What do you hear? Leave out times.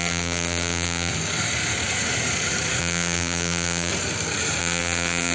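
Small battery-powered toy motor and plastic gear train of a model Ferris wheel, running steadily as the wheel turns.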